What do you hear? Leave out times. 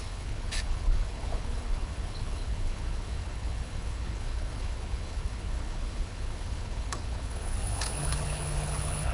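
Electric Krot motor-cultivator, driven through a frequency converter, running under load as it pulls a plough through soil: a steady high-pitched whine over a low hum.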